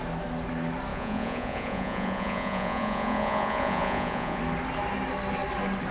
Stadium Mk, Stadium Way West, Bletchley, Milton Keynes, UK - mk marathon ...
mk marathon ... close to finish in the stadium mk ... dpa 4060s clipped to bag to zoom h5 ... plenty of background noise ... levels all over the place ... two family members took part in the super hero fun run ... one member took part in the marathon ...
South East England, England, United Kingdom, 2 May